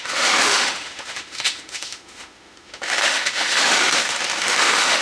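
Plastic packaging crinkling as it is handled and opened, with a short pause about two seconds in before the rustling resumes.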